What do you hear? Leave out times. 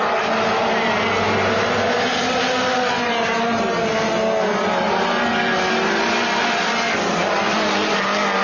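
Several four-cylinder WISSOTA Mod 4 dirt-track race car engines running together around the oval. Their overlapping engine notes rise and fall as the cars accelerate and lift through the turns.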